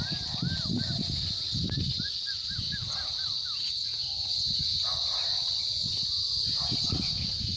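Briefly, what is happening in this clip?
Rural field ambience: a steady high-pitched insect drone throughout.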